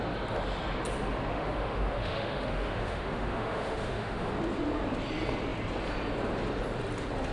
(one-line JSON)
{"title": "Altstadt, Bremen, Deutschland - bremen, katharinenklosterhof, shopping mall", "date": "2012-06-13 15:00:00", "description": "Inside the glass roofed shopping center. The sound of steps passing by on the solid stone pavement.\nsoundmap d - social ambiences and topographic field recordings", "latitude": "53.08", "longitude": "8.81", "altitude": "21", "timezone": "Europe/Berlin"}